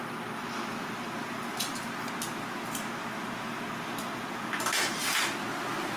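Cooking utensils being handled at a gas grill: a few light clicks, then two sharp clacks about half a second apart, over a steady background hiss.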